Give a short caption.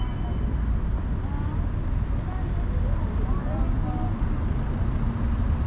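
City street traffic: a steady rumble of car engines and tyres on the road.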